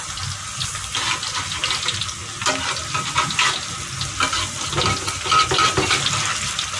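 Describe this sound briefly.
Peyek batter deep-frying in hot oil in an aluminium wok: a steady sizzle with many small crackles, and now and then a click of the metal spatula against the wok.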